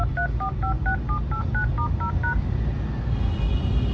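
Sharp UX-D57CW fax-telephone dialing out with touch-tone (DTMF) beeps: twelve tone pairs, about five a second, for 1 2 3 4 5 6 7 8 9 * 0 #, stopping about two and a half seconds in, over a low hum.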